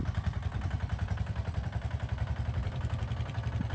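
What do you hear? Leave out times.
Walking tractor's single-cylinder diesel engine running under load as it pulls a plow through sandy soil, with a fast, even chugging beat.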